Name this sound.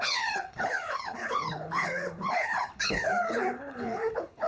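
puppies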